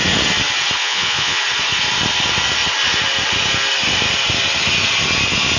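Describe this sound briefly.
Handheld electric angle grinder running steadily, its disc cutting through a floor tile with a continuous high grinding noise.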